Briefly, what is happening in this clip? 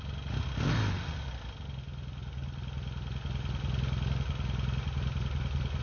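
A 1981 Yamaha XS650 Special II's parallel-twin engine kick-started.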